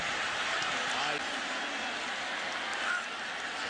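Stadium crowd noise: a steady din of many voices during a play.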